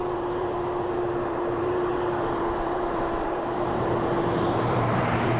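Garbage truck approaching and passing close by, its engine and tyre noise building to its loudest shortly before the end. A steady hum runs underneath.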